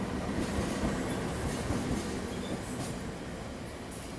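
CC 206 diesel-electric locomotive passing close by, followed by its passenger coaches rolling past, the wheels rumbling and clattering on the rails.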